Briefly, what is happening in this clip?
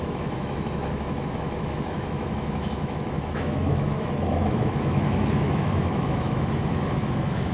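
Inside a 2011 NABI 40-SFW transit bus, heard from the rear seats: its Cummins ISL9 diesel engine and ZF Ecolife six-speed automatic transmission running.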